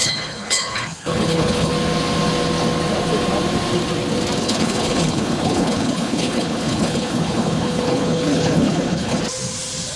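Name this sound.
locomotive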